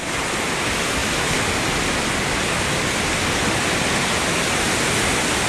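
Steady, even rushing noise with no rise and fall and no bird calls heard.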